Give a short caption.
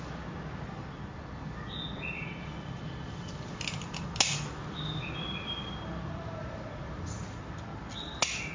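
Pliers cracking small chips off the lip of a spiral seashell.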